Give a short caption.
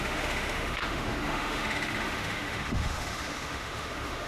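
Steady background hubbub of a busy roadside shop by the street.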